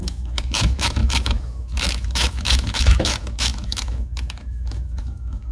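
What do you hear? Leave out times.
Clicking and tapping of a screwdriver on screws and hard plastic trim as the cruise control switch is unscrewed and lifted out of a steering wheel.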